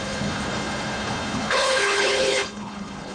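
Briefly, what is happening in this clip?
Diesel tractor engines running as a convoy of tractors drives slowly past.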